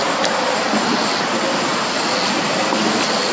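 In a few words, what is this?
insects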